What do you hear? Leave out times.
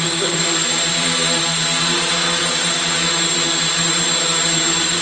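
AeroQuad quadcopter's four motors and propellers running steadily at high power as it strains to lift a seated person: an even, unbroken whir with a thin high whine over it.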